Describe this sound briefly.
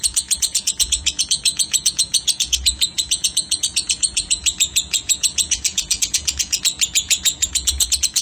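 Lovebird singing a long ngekek.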